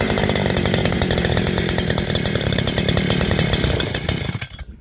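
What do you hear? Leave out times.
Two-stroke engine of a Messer JH-70 petrol post driver being started on choke.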